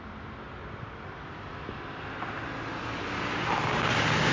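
Two race cars, one of them an Audi RS6 Avant with its twin-turbo V8, running at full throttle in a street drag race. They grow steadily louder as they come on and are loudest as they pass near the end.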